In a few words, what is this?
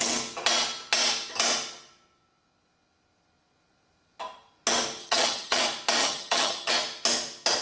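hammer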